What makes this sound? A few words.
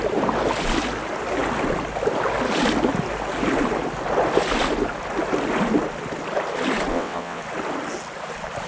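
river water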